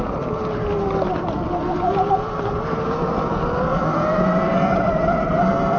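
Sur Ron Light Bee X electric dirt bike's motor whining while riding, its pitch dropping as the bike slows about one and a half seconds in, then rising as it speeds up again, over a steady rush of wind and trail noise.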